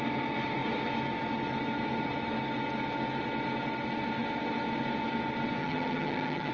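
Colchester Bantam 1600 lathe running in screw-cutting mode, its gear train driving the carriage while a single-point tool cuts a 1.0 pitch thread. A steady mechanical whir with a constant high whine throughout.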